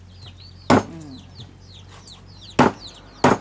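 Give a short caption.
A steel meat cleaver chopping through a large silver barb, bone and all, on a wooden chopping block: about five heavy chops, irregularly spaced, the last few coming quickly. Birds chirp steadily behind.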